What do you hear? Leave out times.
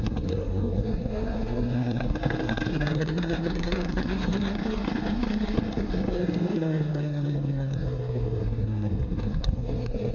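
IAME X30 Junior single-cylinder two-stroke kart engine heard from on board, revs climbing and dropping through the corners.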